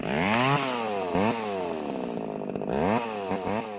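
Chainsaw engine revved hard about five times, the pitch jumping up and falling back each time, running more steadily between the revs.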